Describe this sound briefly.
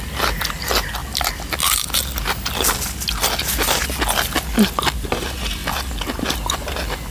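People chewing crisp raw vegetables, cucumber among them, close to the microphone: a steady run of small wet crunches.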